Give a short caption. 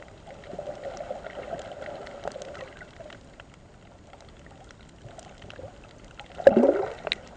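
Underwater water noise: a steady muffled rush with scattered clicks and crackles.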